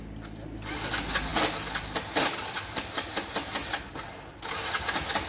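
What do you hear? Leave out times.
A motorbike's electric starter cranks the engine in repeated tries.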